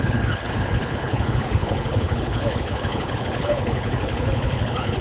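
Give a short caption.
Motorcycle engines idling in a steady low rumble, with a crowd's voices underneath.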